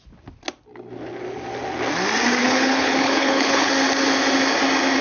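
Countertop blender blending a liquid marinade: after a click, the motor starts at low speed, ramps up to a steady high-speed whine about two seconds in, and starts to spin down at the very end.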